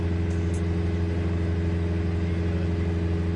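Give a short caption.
Boat engine running steadily under way.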